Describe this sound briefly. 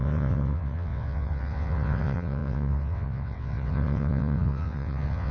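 Lifted square-body pickup's engine revving under load as the truck crawls over rock ledges, its pitch rising and falling again and again as the driver works the throttle.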